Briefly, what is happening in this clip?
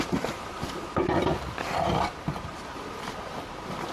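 Footsteps through wet mud and brush on a forest track.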